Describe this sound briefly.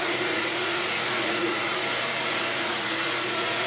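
Shark Rocket UV450 upright stick vacuum running steadily on its high-pile carpet setting while its floor head is pushed back and forth over carpet. A constant motor whine with a steady high tone over the rush of suction.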